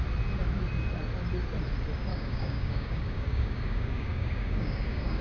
Baoting Art and Culture Center - Small Square
Traffic Sound, Dialogue among the elderly, Binaural recordings, Zoom H4n+ Soundman OKM II ( SoundMap2014016 -11)
16 January 2014, 15:04